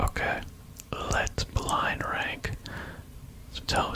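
A man whispering close into a microphone, with several sharp clicks between his words.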